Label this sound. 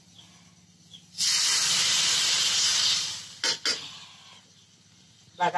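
frying pan sizzle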